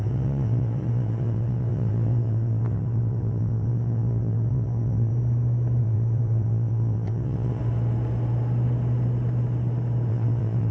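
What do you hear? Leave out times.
Airliner cabin noise during landing.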